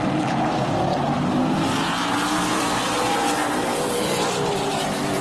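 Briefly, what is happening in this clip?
Super late model stock cars racing on a short oval, several V8 engines running together, their pitch rising and falling as the cars pass and work through the turns.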